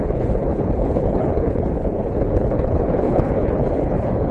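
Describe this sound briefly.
Wind buffeting the microphone, mixed with the engine and road noise of a motor scooter cruising at a steady speed: a dense, steady low rumble without a distinct engine note.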